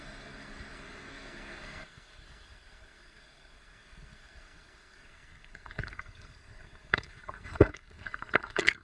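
A steady mechanical drone that cuts off suddenly about two seconds in, followed by water lapping and sloshing against a camera held at the sea surface, in irregular splashes that grow louder near the end as the camera dips under.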